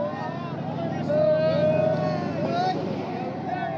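Crowd of men shouting and chanting slogans, many voices overlapping and some held in long calls, over a steady low rumble.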